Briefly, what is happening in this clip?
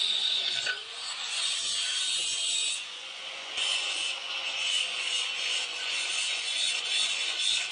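Handheld angle grinder grinding down fresh weld beads on the steel wedge of a log splitter: a steady, loud grinding with the motor's whine wavering in pitch. There are a few brief lulls where the disc eases off the metal.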